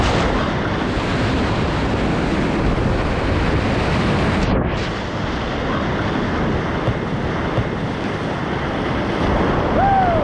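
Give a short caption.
Whitewater rapid rushing and splashing around a kayak, with wind on the microphone.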